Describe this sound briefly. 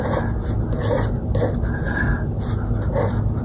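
Graphite pencil (2B) sketching on paper: faint, short scratchy strokes at an uneven pace as lines are drawn.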